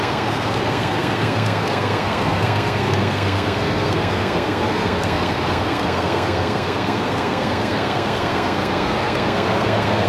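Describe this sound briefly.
Steady outdoor background noise: an even hiss with a low hum beneath it and a few faint ticks.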